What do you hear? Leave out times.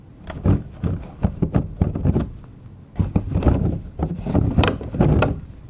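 Close handling sounds of a toy accessory: quick clicks, taps and rustles as gloved hands turn a segmented tail piece over a clear plastic blister tray.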